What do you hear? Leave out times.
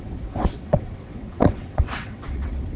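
A few sharp hand slaps and claps.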